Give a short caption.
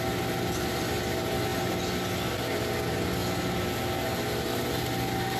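Stationary drum coffee roaster running, with the stirring arms of its cooling tray turning a batch of just-discharged, medium-roasted beans.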